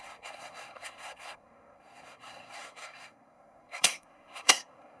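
Torque knob of a Thule Edge Clamp roof-rack foot being tightened: two runs of rapid small ratcheting clicks, then two sharp clicks about a second apart near the end. The sharp click is the knob's audible signal that full tightening torque is reached.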